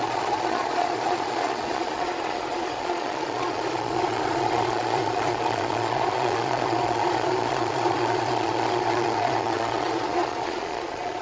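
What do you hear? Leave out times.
Jandy Plus HP pool pump, fitted with a new motor, running as it primes: a steady motor hum with water churning through the strainer pot.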